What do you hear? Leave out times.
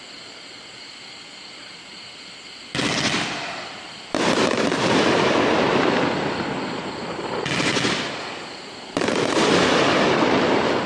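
A 36-shot fan cake firework with gold-tail-to-nishiki strobe stars firing.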